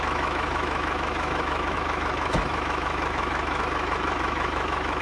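Tractor engine idling steadily with an even low pulse, cutting in abruptly just after a brief dropout at the start, with a single click about two and a half seconds in.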